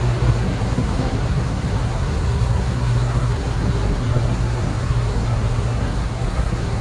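Wood fire burning in an outdoor fire pit: a steady rushing noise with a low rumble underneath and a few faint crackles.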